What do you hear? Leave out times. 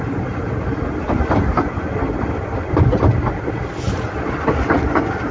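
Carriage of a 15-inch-gauge railway train running along the track, heard from an open window: a steady rumble of wheels on rail with irregular clicks and knocks.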